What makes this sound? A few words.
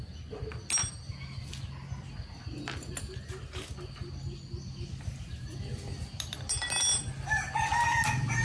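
bicycle parts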